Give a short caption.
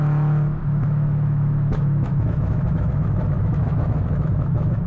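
Steady low exhaust drone of a 2013 Scion FR-S's flat-four engine at highway cruise, heard from inside the cabin, with scattered light ticks and knocks.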